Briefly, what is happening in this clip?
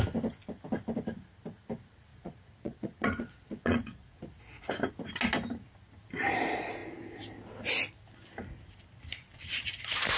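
Scattered clicks, knocks and rustling of gloved hands working the aluminium oil filter housing onto the engine block over its locating dowels.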